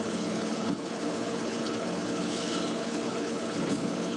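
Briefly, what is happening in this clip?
Metal-cutting saw running and cutting through a row of steel rebar under flowing coolant.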